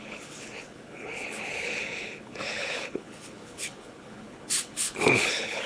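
Hard breaths through the nose, a strained exhale about half a second in and another near the end, while a Magpul CTR polymer stock is forced along an AR-15's mil-spec buffer tube with a few light clicks as it slides on.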